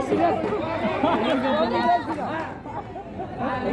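Several spectators talking and calling out over one another close to the microphone, the chatter dipping briefly about three seconds in.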